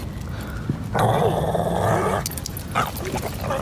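Shih Tzu growling in play while tugging on a toy, one long rough growl about a second in and another starting near the end, with a few light clicks between.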